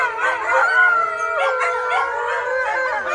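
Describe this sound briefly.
Several dogs howling together in a chorus, their overlapping voices at different pitches wavering up and down the scale.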